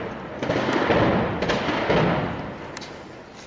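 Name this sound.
cannon fire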